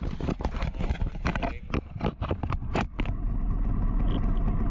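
Small motorcycle's engine idling with a steady low rumble. A quick run of sharp clicks and knocks sounds over the first three seconds, then stops.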